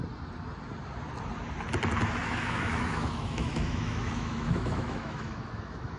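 A car driving by over the railroad crossing, its engine and tyre noise swelling and then fading, with two sharp knocks along the way.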